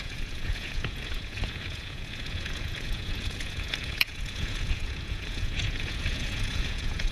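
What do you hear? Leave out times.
Mountain bike descending a rough dirt trail: tyres rumbling over the ground, wind buffeting the rider's camera microphone, and scattered clicks and rattles from the bike.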